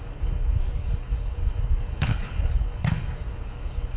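Two sharp slaps of a volleyball being struck by players' hands or arms, a little under a second apart, the second louder.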